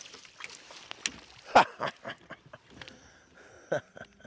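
A small hooked bass splashing at the surface beside a bass boat, then being scooped up in a landing net. Several sharp knocks come as it is netted and lifted aboard, the loudest about one and a half seconds in.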